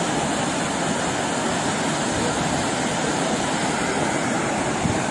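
Distant waterfall, a steady, even rush of falling water.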